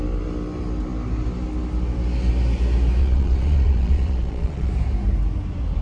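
Mitsubishi Canter minibus's diesel engine running with road rumble, heard from inside the cab while driving, growing louder about two seconds in.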